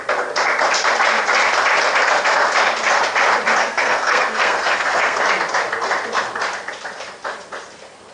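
Audience applauding, starting about half a second in and dying away over the last two seconds.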